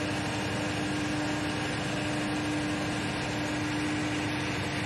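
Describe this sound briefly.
An engine running steadily, a constant hum over even mechanical noise.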